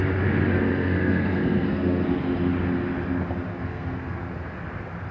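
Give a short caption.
Lockheed C-130H Hercules turboprop with NP2000 propellers flying past.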